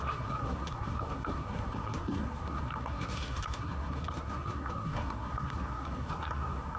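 Maltese puppy's paws and claws pattering and ticking on a vinyl floor and a plastic pet toilet tray: scattered light taps, the loudest about two seconds in. A steady high-pitched hum runs underneath.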